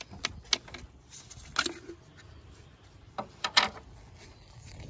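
A handful of short plastic clicks and knocks as the screw cap of a hydraulic fluid reservoir is taken off, the loudest about two seconds in and near four seconds.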